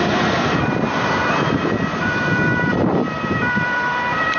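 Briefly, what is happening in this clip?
Ambulance's German two-tone siren (Martinshorn) alternating steadily between two notes.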